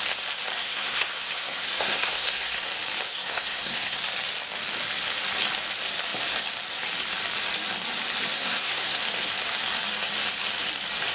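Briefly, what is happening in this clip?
Sliced garlic sizzling in hot oil in a metal karahi. The sizzle starts suddenly as the garlic is tipped in and keeps up a steady hiss.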